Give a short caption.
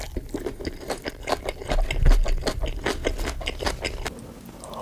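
Close-miked eating: a crunchy bite into crispy fried food and chewing.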